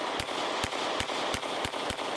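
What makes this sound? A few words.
pistol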